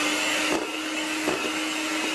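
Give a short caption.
Electric hand mixer running, its beaters whipping strawberry purée into whipped cream for a mousse.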